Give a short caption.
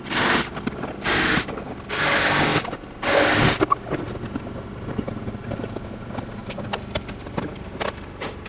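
Power drill run in four short bursts.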